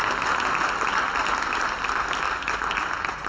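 Audience applauding, dense clapping that starts to die away in the last second or so.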